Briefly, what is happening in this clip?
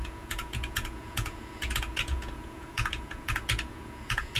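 Typing test on a BM43 40% mechanical keyboard fitted with Ms Piggy switches: a fast, continuous run of keystroke clacks with a couple of brief pauses.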